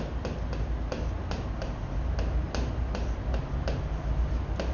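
Marker pen writing on a board: a quick run of short scratchy strokes and taps, about three a second, over a steady low hum.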